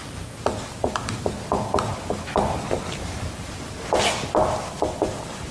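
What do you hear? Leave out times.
Marker writing block letters on a large white board.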